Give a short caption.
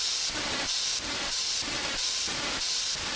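Angle grinder with an abrasive disc grinding the edges of stacked stainless steel bellows rings.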